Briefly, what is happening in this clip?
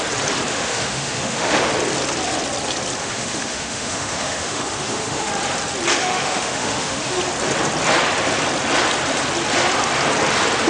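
Steady rush of water running and splashing, as from a shaking table (gravity concentrator) running with wash water.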